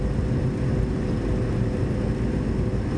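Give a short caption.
Inside the cabin of an MD-80 on its takeoff roll.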